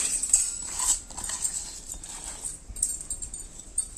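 Soaked raw rice tipped from a container into a steel bowl of water and scraped in by hand: a few soft wet taps and rustles against the steel in the first second and a half, then fainter handling.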